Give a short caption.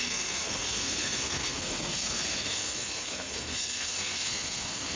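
Loaded coal train's hopper cars rolling past: steel wheels clacking over the rail joints, with high, thin wheel squeals that come and go.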